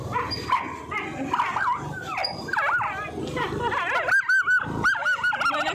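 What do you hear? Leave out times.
Several street dogs barking and yelping repeatedly at a passing scooter as they chase it, a rapid run of short, sharp calls.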